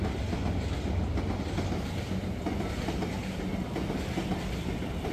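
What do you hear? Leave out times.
Diesel-hauled passenger train passing at close range.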